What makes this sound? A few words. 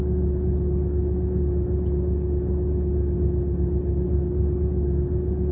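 engine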